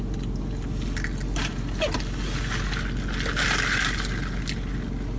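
Eating sounds: a few mouth clicks while chewing, then a sip through a straw from a large fountain soda cup, heard as a hissy draw lasting about a second, some three seconds in. A steady low hum of the car cabin runs underneath.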